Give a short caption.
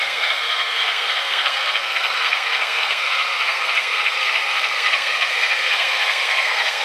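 Three-rail O gauge model freight train rolling over garden track, its metal wheels clattering over the rails and rail joints.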